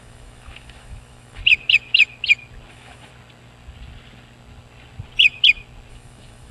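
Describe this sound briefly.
Osprey calling.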